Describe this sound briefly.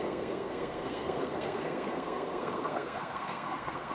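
New York City subway train with stainless-steel cars standing at the platform with a steady high whine.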